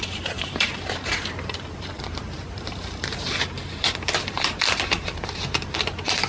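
Crinkling and rustling of plastic photocard sleeves and binder pocket pages as cards are handled and pushed in. A few crinkles come near the start, then a busier run of them from about three and a half seconds in.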